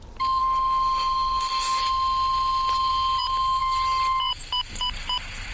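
NOAA weather radio sounding the 1050 Hz warning alarm tone for a severe thunderstorm warning: one steady high tone for about four seconds, which then breaks into a run of short beeps, two to three a second.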